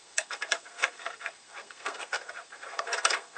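Screwdriver working a small screw in the X-ray head's mounting yoke: an irregular string of short scratchy clicks and scrapes as the blade is seated and turned.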